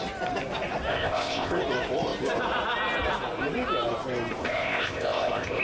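Several voices talking and calling out over one another, the chatter of people around a football ground, with a short high steady tone near the end.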